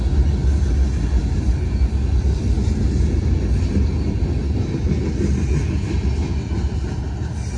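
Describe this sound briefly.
Freight train cars rolling past on the track: a steady rumble of steel wheels on rail.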